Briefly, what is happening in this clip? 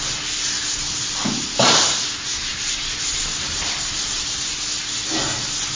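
Whiteboard eraser rubbing back and forth across a whiteboard in quick repeated strokes, wiping off marker writing.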